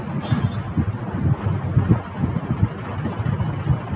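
Low, uneven rumbling background noise picked up by the microphone, with a faint hiss above it and no clear single event.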